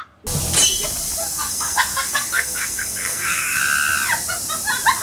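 Steady background hiss starting suddenly about half a second in, with scattered light clicks and knocks and a brief held tone about halfway through.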